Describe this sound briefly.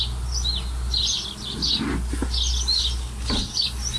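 A swarm of honeybees buzzing steadily around their cluster as they are smoked to make them move into a bait hive. Short high bird chirps come and go over the buzzing.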